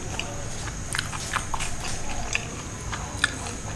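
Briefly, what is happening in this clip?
Close-miked biting and chewing of a cheesy macaroni pizza slice.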